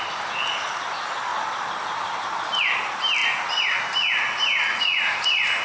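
A songbird singing a run of seven clear, downslurred whistled notes, about two a second, beginning about three seconds in. A few faint short chirps come before it, over faint steady background noise.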